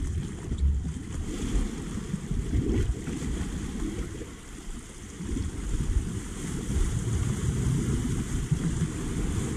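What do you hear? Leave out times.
Gusting wind on the microphone over sea waves washing against a rocky shore.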